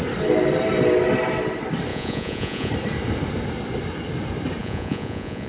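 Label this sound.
train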